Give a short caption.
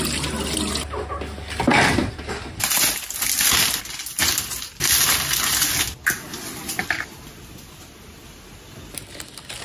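Rice being washed by hand in a stainless steel basin under a running tap: water running, splashing and sloshing in irregular spells, with a few loud bursts and occasional knocks of metal basins and pots.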